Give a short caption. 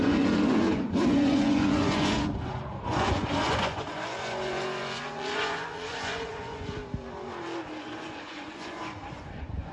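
Ford Mustang RTR drift car sliding through a drift run, its engine revving up and down over and over as the throttle is worked, with tyres squealing and skidding.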